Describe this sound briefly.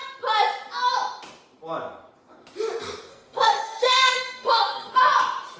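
A child's high voice calling out short words in a quick, regular run of syllables.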